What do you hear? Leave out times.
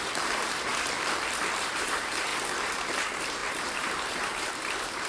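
Audience applauding.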